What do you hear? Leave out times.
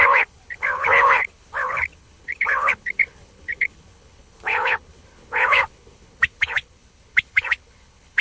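Quail giving its 'wong wong' call: a long series of short nasal notes, some in quick pairs, with uneven pauses between them.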